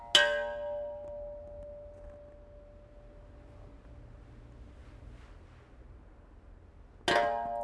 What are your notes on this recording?
equipment used: Microtrack II, XY pair of AT3035s